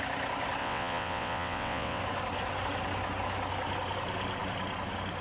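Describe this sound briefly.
Diesel engine of a vintage half-cab double-decker bus running steadily with a low, even hum as the bus drives slowly past.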